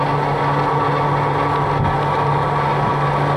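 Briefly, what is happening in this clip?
Roll-bob alpine coaster sled being carried slowly along its steel rail into the lift section, with a steady mechanical hum of the lift drive.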